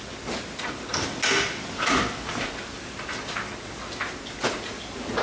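Two sharp knocks about a second apart among softer footsteps and shuffling, as people get up off a couch and walk across a room. The sound cuts off suddenly near the end into a steady outdoor background.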